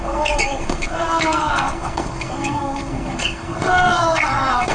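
Tennis ball bouncing on a clay court, a few sharp impacts with the loudest near the end, while birds call repeatedly with drawn-out, arching calls.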